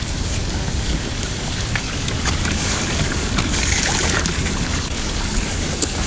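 Wind rumbling on the microphone, with scattered footsteps. About two and a half seconds in, water pours from a wooden fountain's spouts and splashes into its trough for a couple of seconds.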